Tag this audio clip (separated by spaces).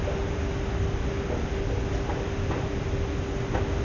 wind field-recording machine hammer ambience